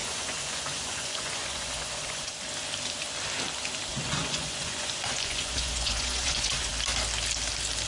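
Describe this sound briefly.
Breaded chicken-and-cheese croquettes deep-frying in hot oil: a steady sizzle with scattered pops.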